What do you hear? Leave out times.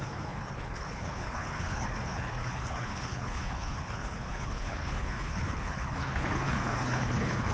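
Motorcycle engine running as the bike pulls away and rides in slow freeway traffic, its pitch rising and falling with the throttle over a steady rushing noise.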